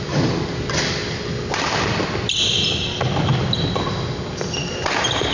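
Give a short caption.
Badminton rally: a few sharp racket strokes on the shuttlecock, with short high-pitched squeaks of court shoes on the gym floor between them, all ringing in a large hall.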